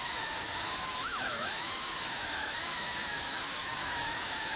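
The brushless motors and propellers of a 3.5-inch cinewhoop FPV drone in flight: a loud, steady whine over a hiss. Its pitch wavers with the throttle and dips sharply about one and a half seconds in before climbing back.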